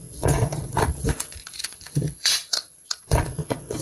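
Hard plastic parts of a Power Rangers Mosa Razor Zord toy clicking and knocking as hands adjust it and try to stand it upright. The clicks come irregularly, with a couple of sharper clacks past the middle.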